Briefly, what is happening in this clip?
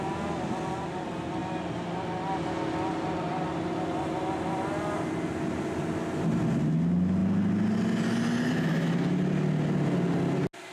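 Fire engines running with sirens wailing.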